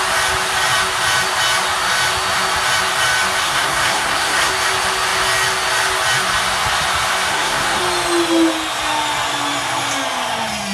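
PRO Scientific PRO250 laboratory homogenizer with a 10 x 115 mm probe running in a tube of flour suspension: a steady motor whine over a strong hiss. Over the last three seconds the pitch falls steadily as the motor slows down.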